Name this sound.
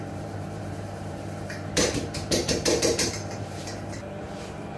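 cake pan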